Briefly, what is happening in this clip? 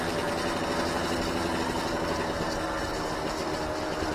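A motor engine running steadily.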